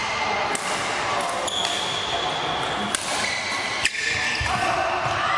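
Badminton rackets hitting shuttlecocks in several rallies, with short high squeaks of court shoes on the floor and voices in the background; a sharp hit about three and a half seconds in is the loudest.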